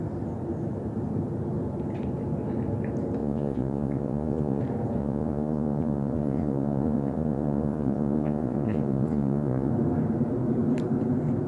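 Rumble of a Boeing 777 freighter's twin GE90 jet engines passing overhead on approach, swelling slowly to its loudest about nine and a half seconds in.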